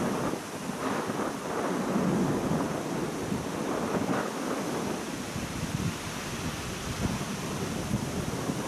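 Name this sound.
wind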